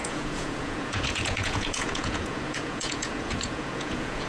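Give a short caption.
Typing on a computer keyboard.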